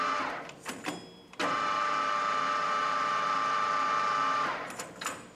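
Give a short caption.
Samstar 40 x 160 engine lathe running under power from its apron controls: a steady machine whine with a strong high tone.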